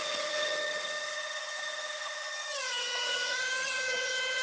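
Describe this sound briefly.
Benchtop thickness planer running: its motor whine drops in pitch each time a mulberry board feeds through the cutterhead and rises again as the board clears, three passes in all.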